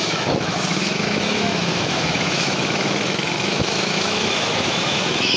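Street traffic: motorcycle and tricycle engines running past in a steady din, with a sharp click about three and a half seconds in and a brief high tone near the end.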